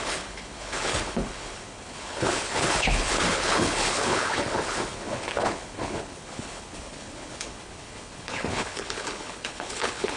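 Clothing rustling in irregular bursts as a coat is taken off, with scattered soft knocks and small clicks of handling.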